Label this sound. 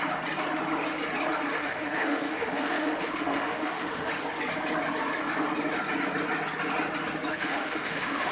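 grass chopper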